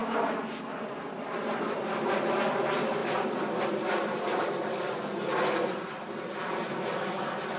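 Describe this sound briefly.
Boeing 737-500 jet engines.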